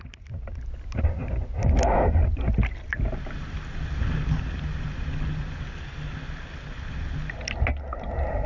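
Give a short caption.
River current rushing and sloshing around a submerged camera, a steady low rumble broken by scattered sharp clicks and knocks.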